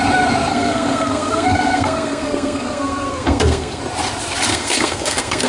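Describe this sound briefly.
A steady hum with a slightly wavering pitch from the stove top, with a few light clicks.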